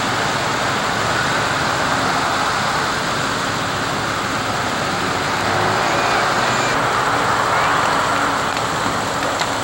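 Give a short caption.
Road traffic going by on a highway.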